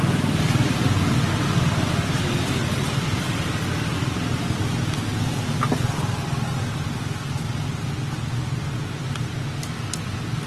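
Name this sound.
engine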